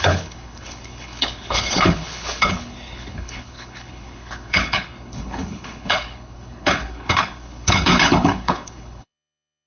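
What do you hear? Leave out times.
A metal spoon scooping and scraping avocado flesh from its skin, with scattered clicks and knocks of utensils.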